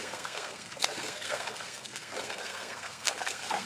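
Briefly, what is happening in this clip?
A swimmer's front-crawl strokes splashing in open sea water: arms slapping and churning the surface, with a constant patter of splashes and dripping water.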